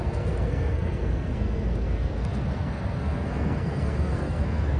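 Steady low wind rumble and rolling noise as a DYU C1 e-bike is ridden down a steep descent.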